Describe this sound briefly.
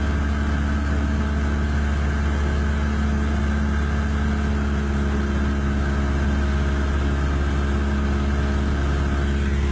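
Steady, loud engine drone: a deep hum with several steady tones above it, holding the same pitch.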